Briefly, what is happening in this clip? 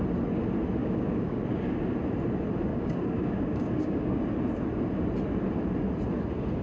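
Budd R32 subway car heard from inside, running through the tunnel with a loud steady rumble of wheels on rail and scattered clicks as it slows into a station.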